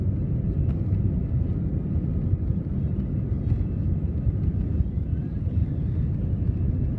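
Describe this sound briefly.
Airbus A320 jet engines heard inside the cabin over the wing: a steady low hum at idle.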